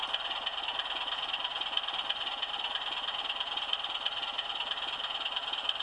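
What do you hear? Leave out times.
OO scale model train running along the track, heard from a camera car riding on it.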